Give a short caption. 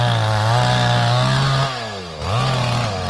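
Chainsaw cutting wood, its engine note wavering as the chain bites and eases, with a few brief drops in speed.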